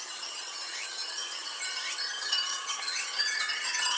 Nara, Tagawa, Fukuoka, Japan - 3000 Glass Wind Chimes at Byodoji
Byodoji hangs a collection of more than 3000 glass wind chimes every summer.
福岡県, 日本, 17 August